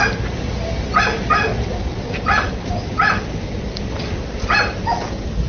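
A dog barking: about seven short barks at uneven intervals.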